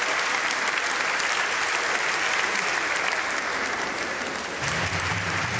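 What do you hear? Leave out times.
A large church congregation applauding, dense steady clapping.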